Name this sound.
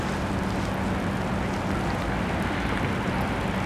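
traffic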